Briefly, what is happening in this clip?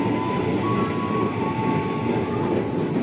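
KRL commuter electric train running through the station: a steady rolling rumble with whining motor tones that step between pitches.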